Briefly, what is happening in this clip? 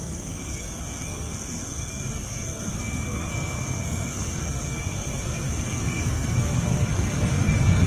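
Boeing 737-800's CFM56-7B jet engines at takeoff power as the airliner rolls, lifts off and climbs away.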